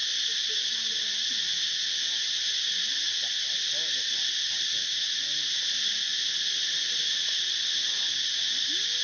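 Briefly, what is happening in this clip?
A steady, unbroken high-pitched drone from a chorus of insects, with faint wavering low sounds now and then beneath it.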